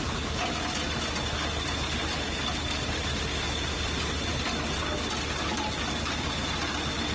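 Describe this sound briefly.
Alluvial tin ore washing plant running: a dense, continuous clatter of wet stones and gravel over a vibrating screen and belt conveyor, over a steady low machine hum.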